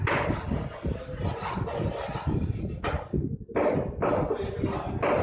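Chalk writing on a chalkboard: a run of short scratching strokes and taps as a word is written out, about two a second, over a steady low background noise.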